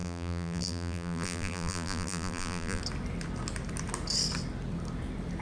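Light scattered clicks and taps of kitchen items being handled, with a sharper click a little over half a second in and a brief rustle about four and a half seconds in.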